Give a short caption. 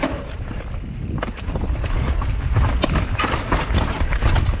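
Mountain bike descending a rough dirt and rock trail, heard from a GoPro on the rider: a steady rumble of wind buffeting the microphone and tyres rolling, broken by frequent knocks and clatter as the bike hits bumps.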